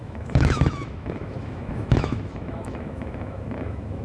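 Aerial firework shells bursting: two loud booms about a second and a half apart, and a third right at the end, each trailing off in a brief echo over a low steady background.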